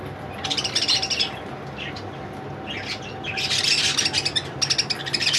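A flock of caged budgerigars chirping and chattering in rapid bursts, once about half a second in and again from about two and a half seconds in.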